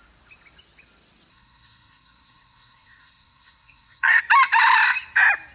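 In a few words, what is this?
rooster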